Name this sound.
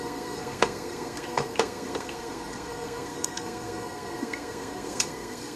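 controller buttons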